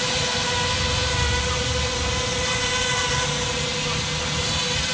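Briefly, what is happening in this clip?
Feima Robotics J.ME quadcopter drone hovering in flight, its propellers giving a steady whine over a low rumble.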